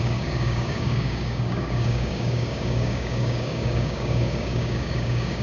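A steady low mechanical hum that throbs slightly at a regular pace, from workshop machinery running continuously.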